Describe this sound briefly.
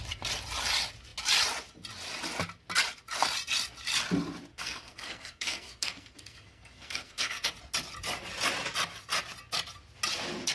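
Pointed steel mason's trowel scraping and spreading wet concrete across a stair step, in many short, irregular strokes.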